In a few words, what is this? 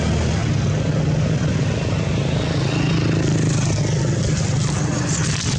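ambient noise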